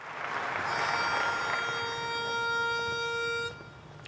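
Logo sound sting: a swell of noise that settles from about a second in into a held, steady tone with many overtones, cutting off suddenly just before the end.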